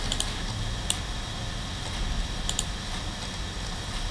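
Computer mouse clicking a few times, short sharp clicks, some in quick pairs, over a faint steady low hum.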